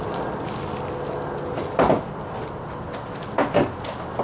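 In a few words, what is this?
bumper cover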